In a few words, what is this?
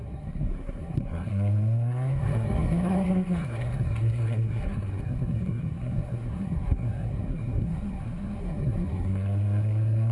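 car engine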